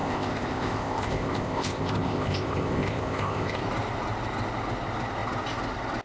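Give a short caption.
WDS6 diesel shunting locomotive running light.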